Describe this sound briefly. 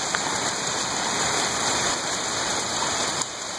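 Heavy rain pouring onto pavement, a street and lawns: a steady hiss of rain hitting hard wet surfaces.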